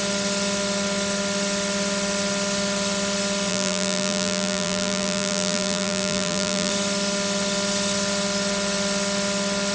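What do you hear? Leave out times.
Steady electrical hum made of several constant tones, over an even hiss, unchanging throughout, with no bird calls or other events.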